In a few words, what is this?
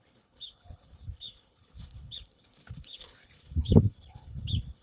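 birds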